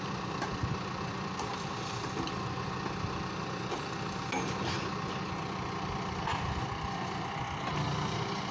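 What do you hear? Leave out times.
John Deere 6115M tractor engine running steadily, powering the hydraulic crane of a timber trailer, with scattered knocks and clunks from logs being gripped and loaded.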